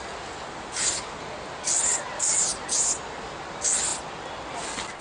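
Spray paint hissing out in about five short bursts, roughly a second apart, over a steady background hiss.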